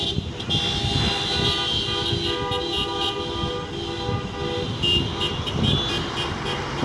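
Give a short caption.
Several car horns sounding at once, held long and overlapping, as passing cars toot in protest.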